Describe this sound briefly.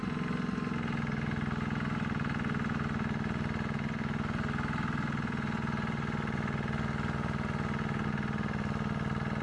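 Single-cylinder diesel engine of a two-wheel walking tractor running steadily under load as it hauls a trailer of rice sacks through sticky mud.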